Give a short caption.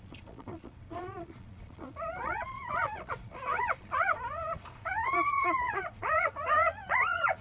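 Five-day-old Labrador retriever puppies squeaking and whimpering while nursing: many short, overlapping high calls that rise and fall in pitch.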